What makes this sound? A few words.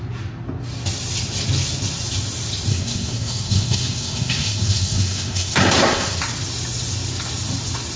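frying food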